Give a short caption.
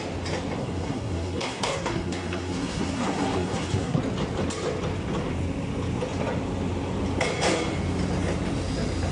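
JCB 220 LC tracked excavator working rock: its diesel engine runs steadily under load while steel bucket and tracks clank and scrape against stone, with repeated sharp metallic knocks.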